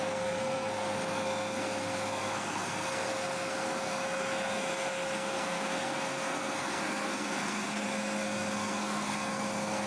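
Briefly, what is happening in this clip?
Vac-All vacuum street sweeper working: a steady whine over a continuous rush of air.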